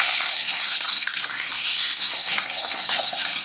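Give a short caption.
Boiled, peeled eggs frying in hot oil in a kadhai.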